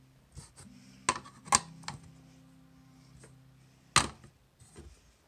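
A clear serving bowl clinking and knocking as it is set down and shifted on a hard plastic feeding tray: a few sharp knocks, the loudest about one and a half seconds in and again near the middle.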